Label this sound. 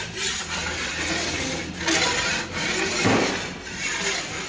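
taping knife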